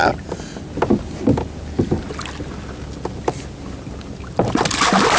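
Scattered light knocks and clicks of fishing gear on a kayak while a hooked rainbow trout is fought. Near the end comes a loud burst of water splashing as the trout thrashes at the surface beside the kayak.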